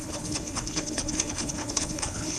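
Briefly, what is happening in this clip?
Light, irregular metallic clicking and scraping as a steel threaded rod is worked by hand through the bolt lugs of a butterfly valve body. A steady low hum runs underneath.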